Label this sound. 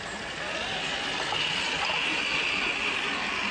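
stream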